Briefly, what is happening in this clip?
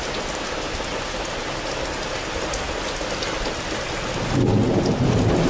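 Steady rain falling.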